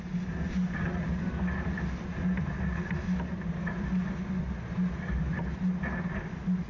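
Wind and water noise aboard a sailboat under way: a steady rush of wind on the microphone and water along the hull, with a low hum that swells in quick regular pulses, roughly every half second or so.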